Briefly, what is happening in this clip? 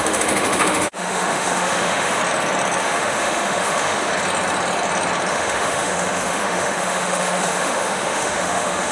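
Class 91 electric locomotive standing at the platform, its onboard equipment giving a steady, even hum.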